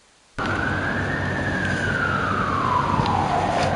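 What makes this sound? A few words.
siren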